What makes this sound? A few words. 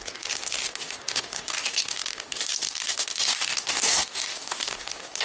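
booster pack wrapper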